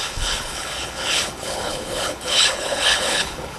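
Siegley No. 5 jack plane taking shavings along the edge of a board: a run of short hissing strokes, about two a second, that stops about three and a half seconds in.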